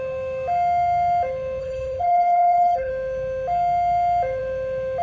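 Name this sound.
level crossing alarm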